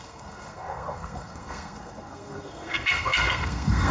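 Backyard hens clucking: a few faint, soft clucks at first, then a run of louder, short clucks about three seconds in, over a low rumble.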